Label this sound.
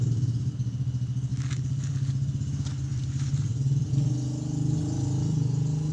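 engine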